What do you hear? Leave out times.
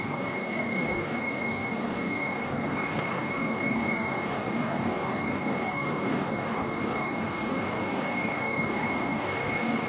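Steady rushing hum of aquarium air pumps and filters running, with bubbling air in the tanks and a constant high whine over it.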